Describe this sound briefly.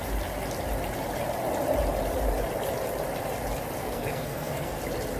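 Liquid pouring from a plastic watering can onto plants, over the steady splashing of a small pond waterfall.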